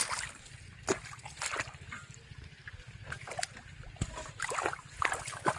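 Irregular small splashes and sloshing of shallow muddy water, from fish being dropped into a water-filled aluminium pot and feet wading through the mud. The loudest splash comes just after the start.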